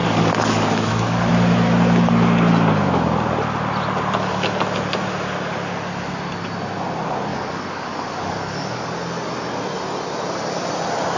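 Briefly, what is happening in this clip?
Diesel-hauled freight train passing.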